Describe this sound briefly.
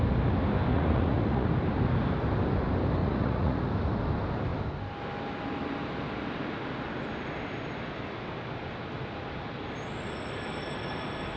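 Jet airliner departure noise: a low rumble from a jet climbing away that fades.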